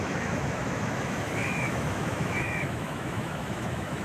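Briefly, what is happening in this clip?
Steady rushing noise.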